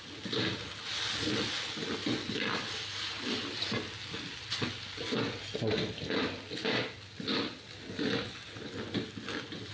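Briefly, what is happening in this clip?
Spatula scraping and tossing instant noodles in a steel wok over a steady sizzle of frying.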